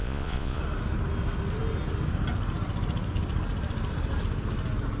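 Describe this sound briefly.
Steady low rumble of street traffic with faint background voices.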